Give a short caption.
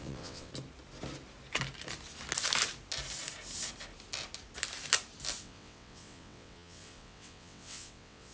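Stiff printed mats being handled and set down on a wooden tabletop.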